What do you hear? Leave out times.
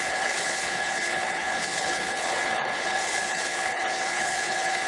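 Electric pressure washer running steadily while spraying soap foam through a foam cannon: a constant motor drone with a high whine over the hiss of the spray. The owner says the machine is kind of broken, which is why it keeps making that noise.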